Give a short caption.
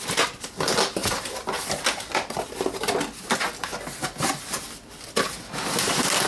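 Cardboard shipping box being opened by hand: flaps pulled apart and folded back.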